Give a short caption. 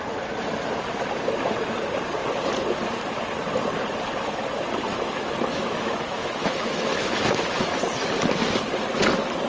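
Water of a shallow brook running and trickling steadily.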